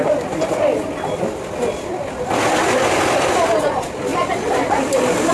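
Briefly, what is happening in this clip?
Indistinct chatter of other people talking in a busy fast-food restaurant.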